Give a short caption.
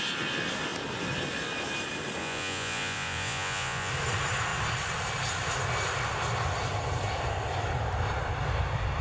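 An Airbus A319's twin jet engines spooling up for takeoff.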